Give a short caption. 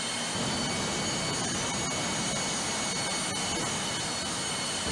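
Jet engine running flat out: a steady, loud rushing blast with a constant high-pitched whine on top, strong enough to blow light aircraft over.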